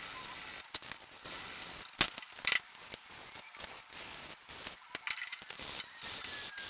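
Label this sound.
hand sanding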